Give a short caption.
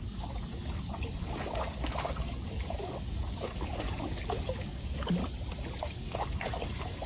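River water sloshing and splashing at the shallows, many small irregular splashes over a steady low rumble.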